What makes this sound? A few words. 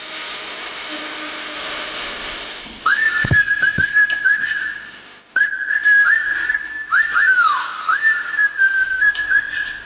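whistling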